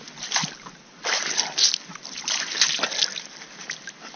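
Shallow water splashing and sloshing in several irregular bursts as hands swish through it at the water's edge.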